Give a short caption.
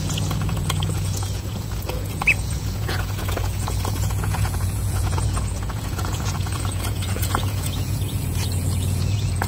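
Domestic ducks feeding from a bowl of pelleted feed: their bills dabble and click in the pellets and knock against the bowl. The result is an irregular patter of small clicks.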